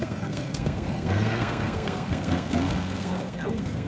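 Trials motorcycle engine running at low revs as the bike is ridden slowly through a section, with people talking over it.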